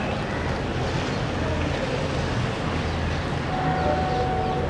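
Steady outdoor background noise with a low rumble underneath; a faint steady tone comes in near the end.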